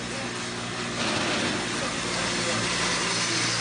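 A motor runs with a steady low hum and a hiss. The hiss comes in suddenly about a second in, and the sound grows louder toward the end.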